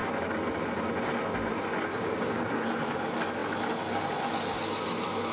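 Drill press running steadily as a hole saw bores into a pine board.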